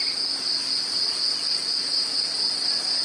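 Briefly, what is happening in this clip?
Dense chorus of crickets, a steady, fast-pulsing high trill.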